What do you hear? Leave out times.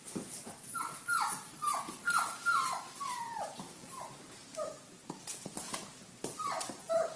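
Four-week-old Doberman pinscher puppy whimpering: a quick string of about nine short, high whines that each slide down in pitch.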